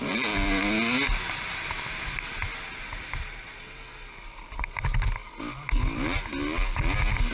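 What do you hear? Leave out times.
1996 Honda CR250's 250cc single-cylinder two-stroke engine revving hard and dropping back again and again as it is ridden through the gears, with wind rushing over the microphone.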